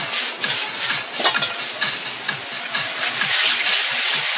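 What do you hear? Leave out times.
Noodles and vegetables sizzling in a wok over a gas burner as they are tossed and stirred with a metal ladle.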